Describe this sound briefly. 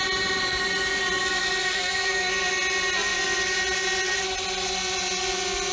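DJI Spark quadcopter's propellers humming at a steady high pitch as it flies in and hovers close by while returning home to land.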